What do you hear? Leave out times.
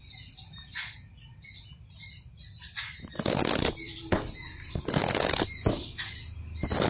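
Short scrapes of a small shovel scooping sand into a plastic toy dump truck, with birds chirping.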